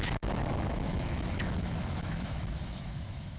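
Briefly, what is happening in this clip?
Steel water tower toppling.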